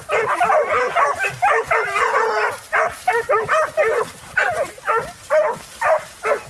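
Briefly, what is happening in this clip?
A pack of dogs barking and yipping several at once in a rapid, unbroken stream as they set on a possum in a wire trap.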